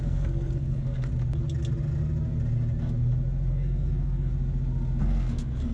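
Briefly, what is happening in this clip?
Jeep Cherokee XJ's engine and drivetrain heard from inside the cab, running steadily at low speed with a deep rumble. A few light clicks and rattles come and go.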